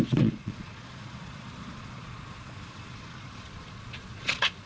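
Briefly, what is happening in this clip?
Rummaging by hand through a garbage bag of fabric and household items: soft rustling with scattered sharp knocks and clicks as objects are moved and set down.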